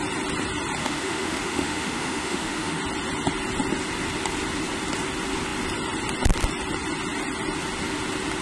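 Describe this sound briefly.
Steady hiss of rain picked up by a nest camera's microphone.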